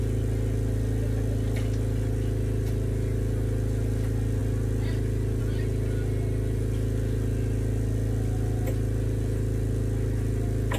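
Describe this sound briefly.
Fishing boat's engine running steadily under way, a loud, even low drone that does not change in pitch or level. Faint voices of people talking come through under it.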